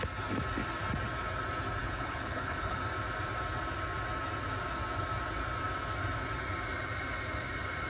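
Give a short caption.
A motor running steadily with a high hum over an even whir.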